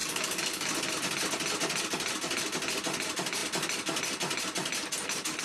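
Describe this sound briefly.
Homemade five-cylinder compressed-air engine running fast on shop air, a loud, very rapid chatter of exhaust pulses.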